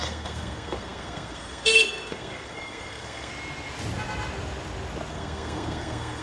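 A Mercedes SUV idling with a steady low hum. About one and a half seconds in there is one short, sharp horn toot, the loudest sound.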